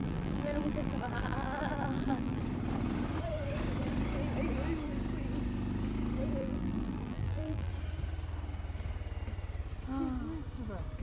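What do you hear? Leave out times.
Motorcycle engine running at low speed over a rough stone track, a steady low drone.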